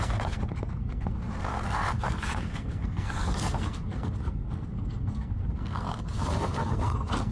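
Scissors cutting through printed paper in short runs of snips, with quieter gaps between the runs.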